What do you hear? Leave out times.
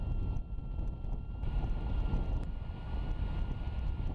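Airflow rushing over the microphone of a paraglider in flight, a dense low rumble, with a steady high tone that wavers slightly in pitch.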